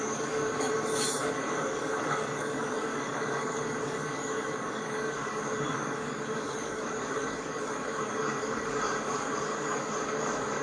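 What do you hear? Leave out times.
Intermodal freight cars loaded with highway trailers rolling past on a curve: a steady rumble of steel wheels on rail, with a constant squeal from the wheels running through the curve.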